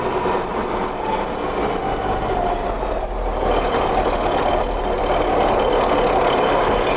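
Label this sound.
tractor engine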